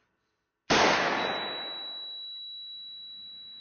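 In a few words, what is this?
gunshot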